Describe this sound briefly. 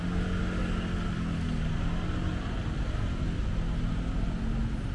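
Road traffic.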